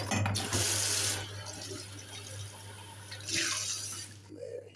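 A kitchen tap runs into a stainless-steel sink. The flow is strongest for the first second and a half, then fades, and a second short run comes a few seconds later. A few sharp knocks follow near the end.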